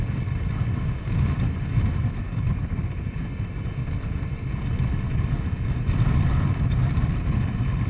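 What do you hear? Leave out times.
Riding noise on a Honda Forza 125 scooter under way: a continuous, fluctuating rumble of wind on the microphone over the scooter's single-cylinder engine.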